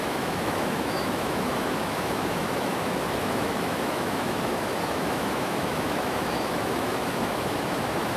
玉門關, 種瓜坑, Puli Township - Stream sound
Stream sound
Zoom H2n MS+XY
Nantou County, Taiwan, 26 March 2016